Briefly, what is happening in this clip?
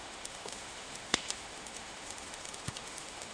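Wood fire crackling: irregular sharp pops and ticks over a steady hiss.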